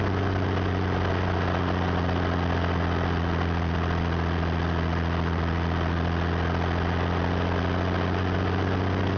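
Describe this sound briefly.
Mercedes-Benz MB trac 1400 turbo tractor's turbocharged diesel engine running steadily as the tractor drives along the road, heard close to the exhaust stack.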